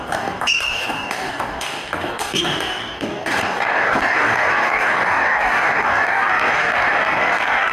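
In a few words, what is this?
table tennis ball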